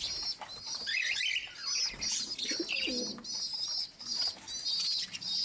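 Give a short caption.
Caged budgerigars and cockatiels chattering and calling: a steady high warble, louder calls now and then, and a few lower calls in between.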